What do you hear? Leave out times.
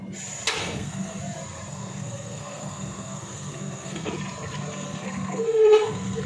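Mutton gravy simmering and bubbling in an open aluminium pressure cooker, a steady watery sound.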